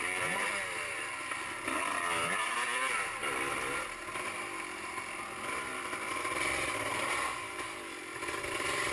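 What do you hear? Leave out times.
Dirt bike engines climbing a steep trail, revving up and down again and again.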